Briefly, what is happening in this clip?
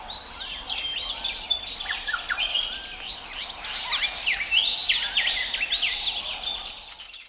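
Several songbirds singing at once: a dense chorus of quick chirps, trills and whistled notes.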